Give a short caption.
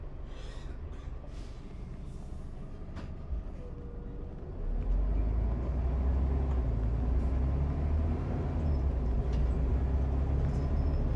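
Scania DC9 9.0-litre Euro 3 diesel of a double-decker bus, heard from inside the lower saloon, running under way with road and body noise.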